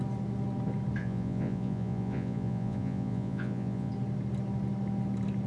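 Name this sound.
rubber ring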